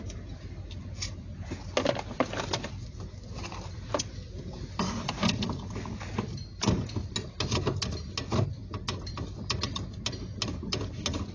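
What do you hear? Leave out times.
Hand ratchet wrench clicking in irregular runs, with metal tool clinks and knocks, as the bolts holding a clutch pedal box are loosened under the dashboard.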